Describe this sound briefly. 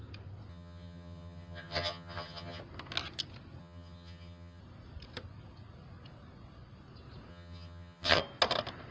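Light metallic clicks and clinks of needle-nose pliers worked on wires, in a few small groups.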